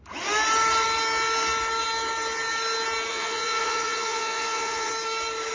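KADONIO cordless stick vacuum switched on: its motor spins up with a rising whine over the first second, then runs at a steady high whine.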